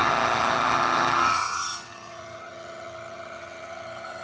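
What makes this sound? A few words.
tire inflator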